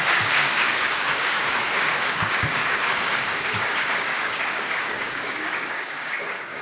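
Church congregation applauding, dense clapping that tapers off near the end.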